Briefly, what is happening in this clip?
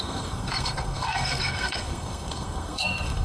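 Light metallic clinks with brief ringing as the old downstream oxygen sensor is unscrewed and lifted out of the exhaust pipe.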